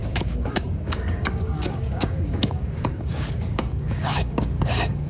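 A fish-cutting knife working a large chunk of fish on a wooden chopping block: sharp taps about two and a half times a second, then a few longer scraping strokes in the second half.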